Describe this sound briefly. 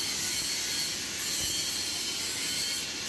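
Electric arc welding: the arc runs with a steady crackling hiss.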